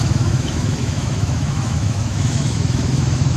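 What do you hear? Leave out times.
Outdoor ambience of a steady, fluttering low rumble.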